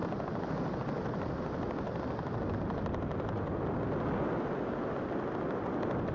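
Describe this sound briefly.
Wind rushing and buffeting against the camera microphone during a parachute descent.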